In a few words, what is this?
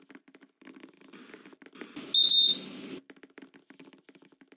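whistle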